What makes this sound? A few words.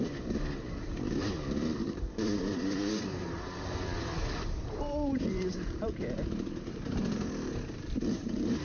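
dirt bike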